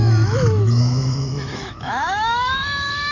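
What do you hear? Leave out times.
Long, drawn-out wailing cries that bend up and down in pitch, over a low steady hum.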